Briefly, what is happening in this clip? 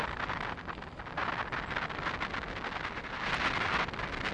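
Wind rushing over the microphone of a camera riding on a mountain bike, with the steady crunch and rattle of tyres rolling over a gravel track.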